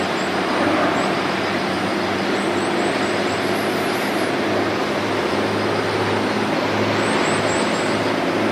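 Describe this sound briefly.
Large container ship passing close: a steady rush of water from its bow wave over the low, even drone of its engine.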